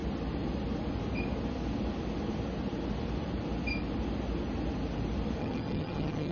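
Steady cabin noise of a SEPTA Regional Rail train car: an even low rumble with a ventilation hum, and a few faint short squeaks.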